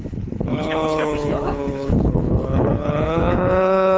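Two long, low-pitched calls, each held at a nearly steady pitch; the second is longer, rising slightly and then falling away.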